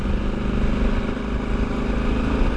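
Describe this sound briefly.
Honda Africa Twin's parallel-twin engine running at a steady road speed, mixed with wind and road noise on the microphone.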